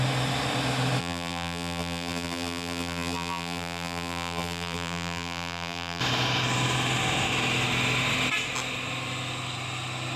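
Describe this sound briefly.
Heavy diesel truck engines labouring up a steep climb as loaded trucks pass one after another.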